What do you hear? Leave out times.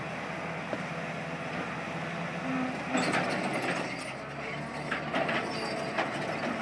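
Crawler loader's diesel engine working hard, sending up black exhaust smoke as the machine drives off, with its steel tracks clanking and knocking.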